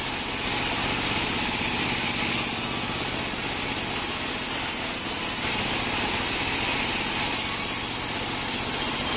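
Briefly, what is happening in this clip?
Band sawmill running steadily: a dense, constant machine noise that swells and eases a few times.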